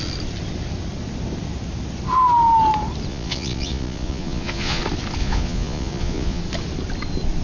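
A line cast from a spinning rod into a lake: faint swishes and rustles with a few light clicks from the reel. One short whistle falls in pitch about two and a half seconds in.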